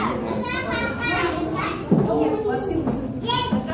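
Several children's excited high-pitched voices, calling out and squealing without clear words, in a room with a little echo.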